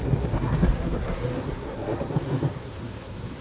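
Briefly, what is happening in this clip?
Steady rain falling.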